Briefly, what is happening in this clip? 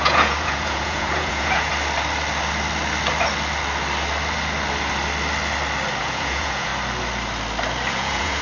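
Diesel engine of a Komatsu PC40-7 mini excavator running steadily while it works.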